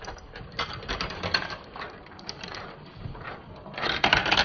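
Glass marbles rolling and clattering down a plastic marble run track: a steady patter of small clicks and rattles that grows busier and louder near the end.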